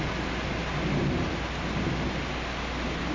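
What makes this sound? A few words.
thunderstorm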